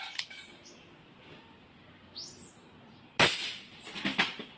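ASG Dan Wesson 715 CO2 airsoft revolver fired once, a sharp crack a little over three seconds in, followed about a second later by a few quick metallic clinks. A trail of small clicks fades out just at the start.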